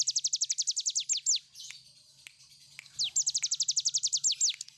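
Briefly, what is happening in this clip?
Cigun (brown prinia) singing its long rolling trill ('ngebren').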